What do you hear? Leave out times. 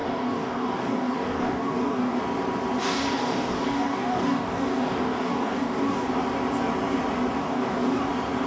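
SNCF TGV high-speed trainset standing at the platform, its onboard equipment giving a steady hum with several held tones.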